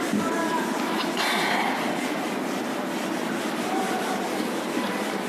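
A hand wiping marker writing off a whiteboard, a soft rubbing over steady room hiss, with one short louder rush of noise about one and a half seconds in.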